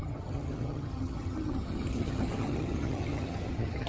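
Street noise: a low rumble that swells about a second in and holds, with faint voices in the background.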